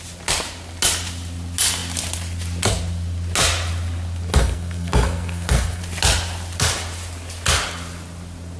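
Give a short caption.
Hatchet chopping branches off a fallen tree.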